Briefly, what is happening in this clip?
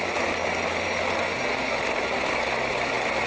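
Electric hand blender fitted with a chopper bowl, its motor whirring steadily as the blade grinds fresh coriander, garlic, ginger and onion into a coarse green paste.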